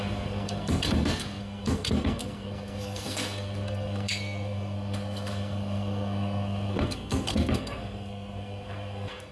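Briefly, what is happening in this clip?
Swing-arm clicker press for cutting leather running with a steady hum, with sharp knocks at irregular intervals as the head is swung and pressed down on the cutting die.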